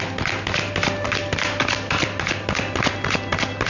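A deck of tarot cards being shuffled by hand, overhand style: a quick, steady run of light card slaps and flicks, several a second.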